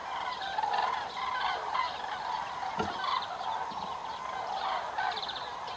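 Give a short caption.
A large flock of common cranes calling, many calls overlapping into a continuous chorus.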